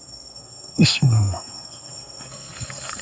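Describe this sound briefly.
Steady high-pitched insect drone.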